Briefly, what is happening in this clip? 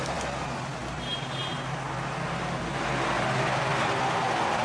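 Road traffic passing.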